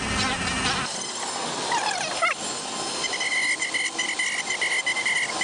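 Dremel 4000 variable-speed rotary tool with a sanding drum running against the cut edge of a plastic bumper lip, smoothing it. It gives a high whine whose pitch slides about two seconds in, then holds steady from about three seconds in.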